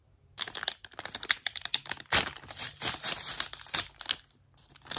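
Packaging being crinkled and rustled by hand, starting under half a second in and going on in quick, irregular crackles, with a brief pause near the end.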